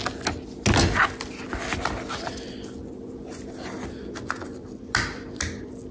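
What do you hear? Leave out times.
Small plastic and metal parts of an electric pencil sharpener's motor and gear assembly being handled and worked on by hand: irregular light clicks, taps and rattles.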